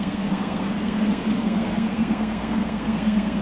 Utena, Lithuania, wind in cell tower
strong wind playing in cell tower